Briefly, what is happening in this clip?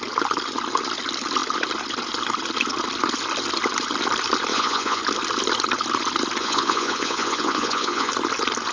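Small artificial waterfall trickling and splashing steadily into a fish pond.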